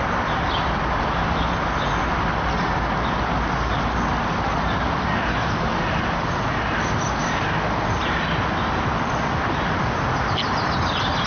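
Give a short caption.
Small songbirds chirping in short, scattered calls over a steady background rumble.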